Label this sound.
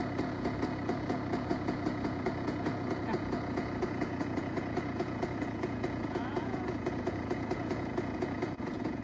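motorcycle engine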